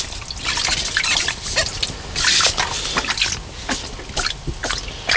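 Scattered small taps, clicks and drips at an ice-fishing hole: a freshly landed sunfish flopping wetly on the ice as it is handled.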